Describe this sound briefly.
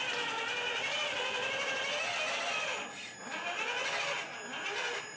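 Electric motor and gearbox of a Traxxas TRX-4 Mercedes G500 RC scale crawler whining, the pitch wavering up and down with the throttle.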